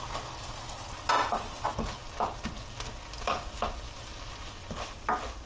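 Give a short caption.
Gochujang chilli sauce bubbling and sizzling in a nonstick frying pan as sliced onion and chilli peppers are stirred in with a wooden spatula.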